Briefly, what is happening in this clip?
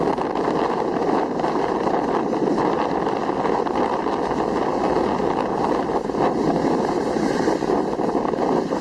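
Steady rushing noise of skis sliding over packed snow, mixed with wind buffeting the microphone during a downhill run.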